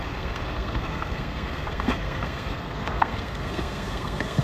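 Steady rain with wind rumbling on the microphone, and a few faint knocks scattered through it.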